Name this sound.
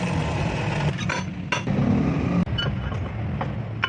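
drill press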